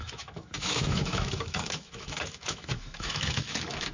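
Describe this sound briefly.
Hands scraping and rubbing loose rust scale and dirt on a rotted-through car floor pan.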